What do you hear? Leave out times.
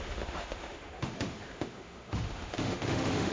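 Fireworks display.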